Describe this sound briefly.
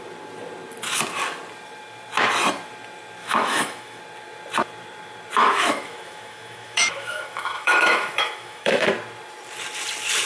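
Knife cutting fruit on a plastic cutting board and cut apple pieces clattering into an enamel bowl.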